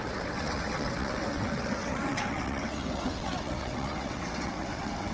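Massey Ferguson 245 DI tractor's three-cylinder diesel engine running steadily while powering a threshing machine, giving a continuous even mechanical noise. A single sharp click about two seconds in.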